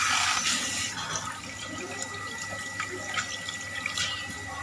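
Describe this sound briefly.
Tap water running into a kitchen sink as dishes are washed and rinsed.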